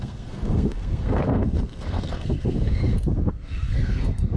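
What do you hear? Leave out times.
Wind buffeting the microphone as a low, uneven rumble, with scattered rustles and knocks from fishing gear and a landing net being handled in a kayak.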